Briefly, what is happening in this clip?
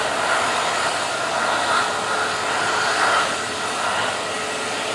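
Airbus A320neo's jet engines running at taxi idle as the airliner rolls slowly: a steady whine over an even rush of noise.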